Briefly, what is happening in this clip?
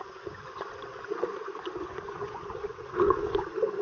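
Muffled underwater water noise picked up by a submerged camera, with gurgling and scattered small clicks, swelling louder a few times.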